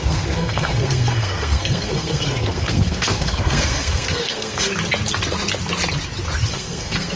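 Rainwater trickling and dripping, a steady wet hiss with many scattered sharp drips.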